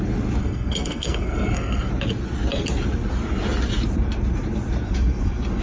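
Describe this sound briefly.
Light clicks and taps from a plastic model car chassis and its thin plastic rods being handled over a cutting mat.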